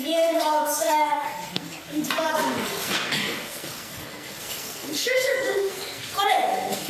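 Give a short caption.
Children's voices speaking in short phrases with pauses between them.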